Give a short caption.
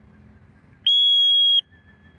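A whistle blown in three long blasts of one steady high pitch.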